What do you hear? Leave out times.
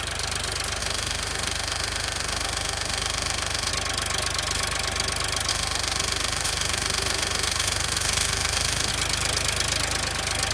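Farmtrac Champion XP41 tractor's diesel engine running steadily as the tractor drives through the field.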